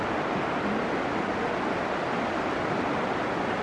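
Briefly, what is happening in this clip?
Shallow river water rushing steadily over rocky riffles and gravel bars.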